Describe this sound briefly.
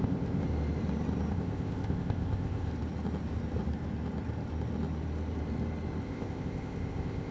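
Caterpillar C13 ACERT diesel engine of a 2007 MCI D4500CL coach, heard from on board, running steadily under way with road noise.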